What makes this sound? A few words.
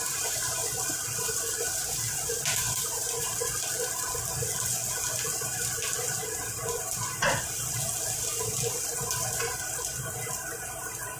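frying food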